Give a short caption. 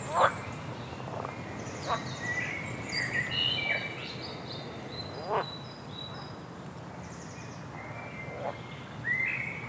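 Wild forest calls.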